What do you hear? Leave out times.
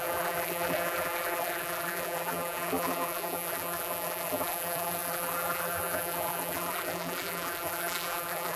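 Vacuum cleaner running steadily, a constant rushing noise with a steady whine in it.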